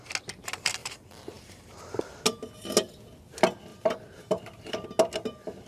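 Irregular metallic clanks and clinks, some ringing briefly: a steel pipe wrench knocking against the truck's shock absorber and frame as it is fitted to hold the shock body from spinning.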